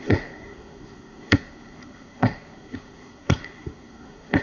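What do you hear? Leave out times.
Custom Viewerwoods axe chopping into a log.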